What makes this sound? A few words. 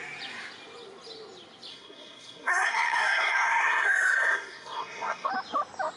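rooster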